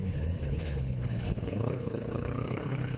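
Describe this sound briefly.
Motorcycle engine running at a steady idle.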